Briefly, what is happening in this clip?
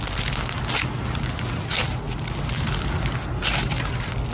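Foam-bead slime (floam) squeezed and kneaded in the hand, giving a dense, irregular run of crackling and crunching as the beads are pressed and the slime pulls apart.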